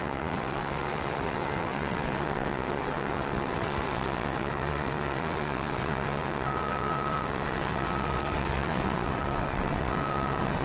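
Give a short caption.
Jet engine noise of a Boeing 737-700 on approach, a steady low rumble and hum that grows louder.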